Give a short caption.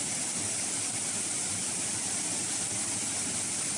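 Small waterfall cascade rushing over rocks: a steady rush of water close by.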